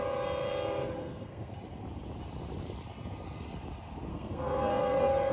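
CSX freight locomotive's multi-chime air horn sounding for a grade crossing: one long blast ends about half a second in, and after a pause of about three and a half seconds another long blast begins.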